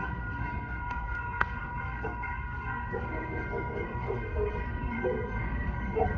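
Railroad crossing warning bell ringing steadily while the crossing gate arms come down, with a couple of sharp clicks about a second in.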